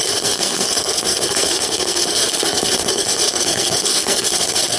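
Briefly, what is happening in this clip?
Gasless flux-cored wire welder (WR0-250) running a continuous, steady arc as it lays a bead on a 6 mm stainless steel plate.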